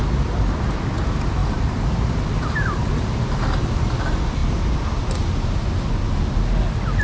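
Steady rumble of road traffic, with two short high chirps about two and a half seconds in and near the end.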